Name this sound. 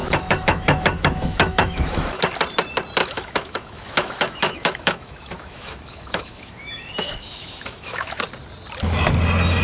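knife chopping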